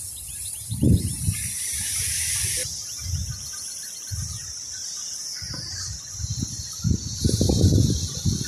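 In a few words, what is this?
insect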